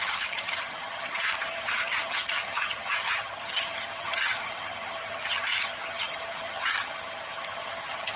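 A plastic Rubik's Cube being turned fast by hand, its layers clicking and clacking in quick irregular runs of short snaps. The turning stops about three quarters of the way through, leaving a faint steady hum.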